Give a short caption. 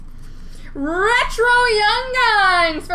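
Hockey card blaster boxes and foil card packs being torn open by hand: scattered crinkling of wrappers and soft clicks of cardboard and cards.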